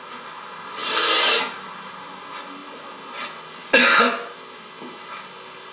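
A person coughing twice over a steady low electrical hum: a breathy cough or throat-clearing about half a second in, and a sharper, sudden cough just after three and a half seconds in.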